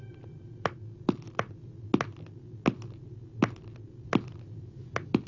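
About a dozen light taps and clicks at uneven intervals over a low steady hum. Right at the end a loud pitched sound begins, gliding up in pitch.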